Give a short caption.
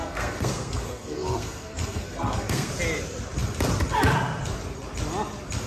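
Boxing gloves smacking focus mitts during pad work.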